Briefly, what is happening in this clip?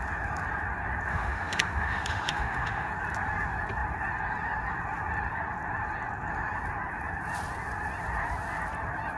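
A huge flock of snow geese calling all at once: a dense, unbroken chorus of honking over a low rumble.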